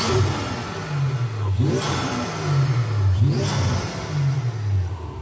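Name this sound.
car exhaust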